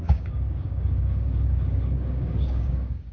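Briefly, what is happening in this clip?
Knife chopping on a cutting board.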